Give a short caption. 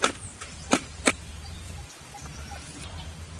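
Blade chopping into wood: sharp, separate strikes in quick runs of several at a time, with pauses between runs.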